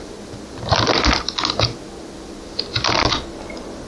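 Computer keyboard typing in two short flurries of keystrokes, the first about a second long and the second about half a second, with silence between them.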